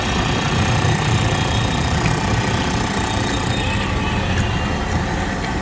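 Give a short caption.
Steady rumble of an idling motor vehicle engine.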